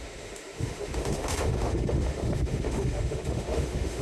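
Soft handling and rustling noises close to the microphone, with one sharp click about one and a half seconds in.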